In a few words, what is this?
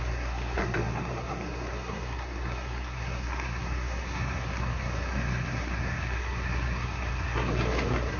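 backhoe loader engine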